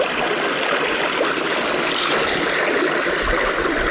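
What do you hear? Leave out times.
Steady rushing of the Upper Mersey River's flowing water.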